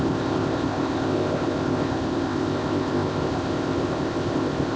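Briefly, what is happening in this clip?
Steady hum and hiss of equipment and ventilation in a CT scanner control room.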